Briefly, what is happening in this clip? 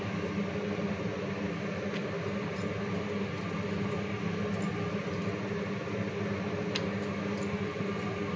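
Steady electric motor hum, like a fan, holding several even tones throughout, with a few faint light clicks over it.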